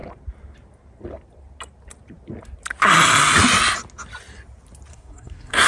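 A man gulping from a plastic bottle, with faint swallowing sounds. About two and a half seconds in comes a loud breathy exhale. A second gasping, breathy laugh comes near the end.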